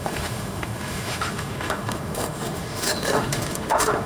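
Small clicks, taps and scrapes as a metal bearing buddy is handled and test-fitted against a boat trailer's wheel hub. The loudest knocks come about three and a half seconds in.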